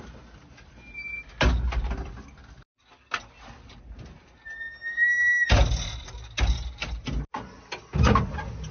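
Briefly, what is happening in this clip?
Metal cab door and window of a JCB 3DX backhoe loader being opened and shut: scattered clanks and knocks, a few heavy thuds, and several short high squeaks of hinges and sliding frames.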